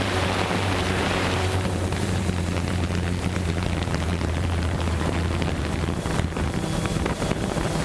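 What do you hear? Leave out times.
Quadcopter drone's motors and propellers humming steadily, heard from the drone's own onboard camera, with a rush of wind over the microphone.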